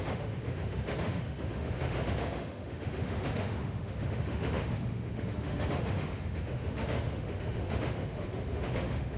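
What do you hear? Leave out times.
Double-stack intermodal train's container well cars rolling past close by: a steady low rumble with the wheels clicking over the rail joints in an even, repeating rhythm.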